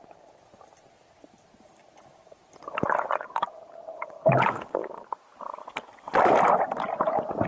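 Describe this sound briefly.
Underwater handling noise picked up by a camera in a waterproof housing.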